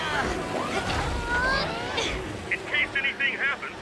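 A boy's voice crying out and groaning with strain, without words, over a steady low underwater rumble. Near the end comes a quick run of short high chirps.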